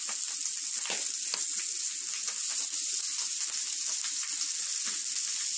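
Slices of boiled pork cheek frying in their own fat on an electric griddle with no oil, a steady sizzle broken by frequent small crackles and spits of fat.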